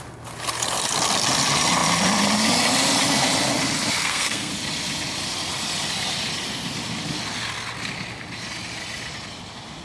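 SSE electric dirt bike pulling away: its motor whine rises in pitch for a few seconds over a rushing noise, then fades steadily as the bike moves off.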